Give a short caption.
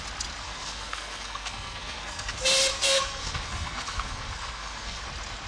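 Old tractors and steam traction engines running together in a steady mixed engine noise.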